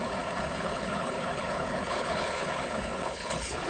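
Brazing torch burning steadily with a continuous rushing hiss as it heats a large copper refrigerant joint at a heat pump compressor. Near the end the tone of the rush sweeps downward.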